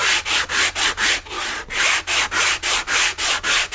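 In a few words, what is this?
sandpaper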